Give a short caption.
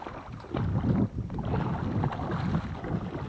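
Wind rushing over the microphone and small waves slapping against a boat hull, with scattered light knocks and clicks.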